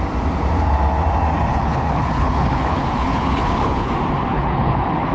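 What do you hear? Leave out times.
Electric passenger train moving along the platform past the camera.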